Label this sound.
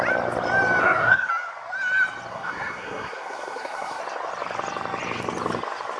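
voices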